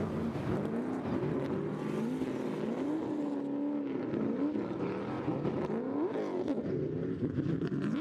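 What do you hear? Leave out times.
Two drift cars sliding in tandem, one of them a Nissan S13 with a 750 hp turbocharged LS V8: the engines rev up and down over and over as the throttle is worked. Under the engines runs a constant hiss of spinning, smoking tyres.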